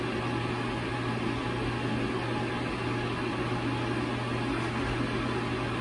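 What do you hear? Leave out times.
Steady low hum over an even hiss of room noise.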